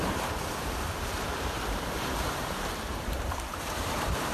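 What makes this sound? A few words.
ocean waves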